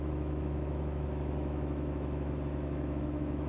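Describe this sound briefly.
A 30-ton mobile crane's diesel engine running at steady, raised revs while it hoists a load.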